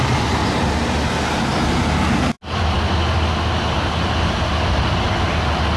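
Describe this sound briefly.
Ambulance engine and tyres growing louder as it drives up and passes close.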